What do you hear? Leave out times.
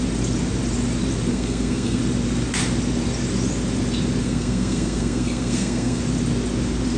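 Lush Rose Bombshell bath bomb dissolving in a tub of bath water: a steady bubbling that sounds kind of like a fountain.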